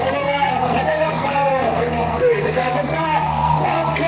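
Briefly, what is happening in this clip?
Preet 6049 tractor's diesel engine running hard and steadily under heavy load as it drags a disc harrow through soil.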